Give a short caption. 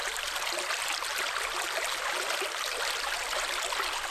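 Shallow stream running over and between rocks: a steady rush of water with small splashes and gurgles in the riffles.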